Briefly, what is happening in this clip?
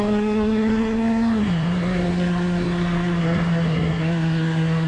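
Suzuki Bandit 650's inline-four engine through an aftermarket Black Widow exhaust, idling steadily.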